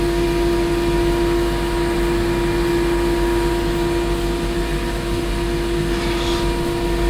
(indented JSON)
{
  "title": "cologne, landsbergstreet, wood carving",
  "date": "2011-11-17 13:29:00",
  "description": "At a local timber dealer. The sound of wood carving and wood transportation in the workshop patio.\nsoundmap nrw - social ambiences and topographic field recordings",
  "latitude": "50.93",
  "longitude": "6.96",
  "altitude": "52",
  "timezone": "Europe/Berlin"
}